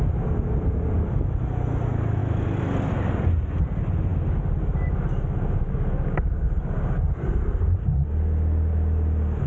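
Motor scooter engine running steadily while riding, with road and wind noise over it; the engine note rises and then falls late on.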